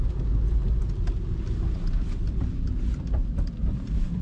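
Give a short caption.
2006 Volkswagen Polo 1.4 on the move, heard from inside the cabin: a steady engine drone and road rumble, with scattered small knocks and ticks.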